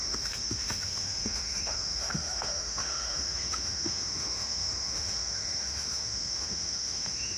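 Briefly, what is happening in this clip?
A steady, high-pitched drone of insects in the trees, with scattered light footsteps on concrete steps.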